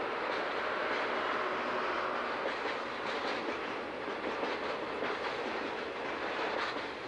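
Freight train cars rolling past at close range: steady rolling noise of steel wheels on rail, with irregular sharp clicks as the wheels pass over rail joints.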